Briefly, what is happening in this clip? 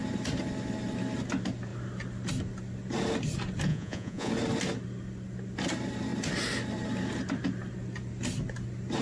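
Canon Pixma TS9120 inkjet printer starting a photo print job.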